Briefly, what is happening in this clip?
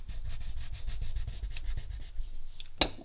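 Wax crayon rubbed back and forth on paper, colouring in with quick repeated scratchy strokes.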